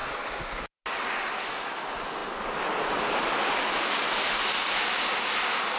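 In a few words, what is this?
wind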